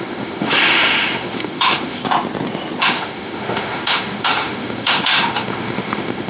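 Small plastic toys clacking as a toddler handles them: a scattered series of sharp clicks and knocks, the loudest about five seconds in, after a short rasping sound about half a second in.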